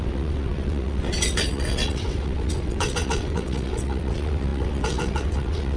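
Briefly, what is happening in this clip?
Light metallic clicks and clinks of hand tools on engine metal, over a steady low hum.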